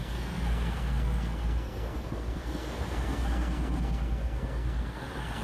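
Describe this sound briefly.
A train passing through a station, a loud steady rumble, with wind buffeting the microphone.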